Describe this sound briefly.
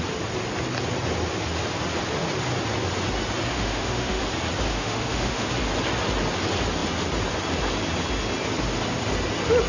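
Small waterfall pouring into a rock pool: a steady, even rush of falling water.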